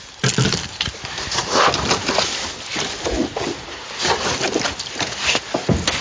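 Scattered hollow knocks and thuds with some rustling as plastic gallon water jugs are handled and set down in a pickup truck bed.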